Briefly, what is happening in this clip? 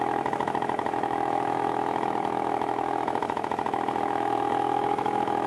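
Paramotor's two-stroke engine idling steadily on the ground before takeoff.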